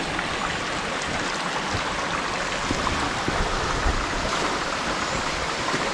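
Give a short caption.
Forest stream flowing: a steady rush of water.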